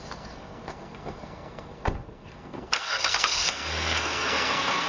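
A thump about two seconds in. About three seconds in, a vehicle engine cranks briefly, catches and settles into a steady idle.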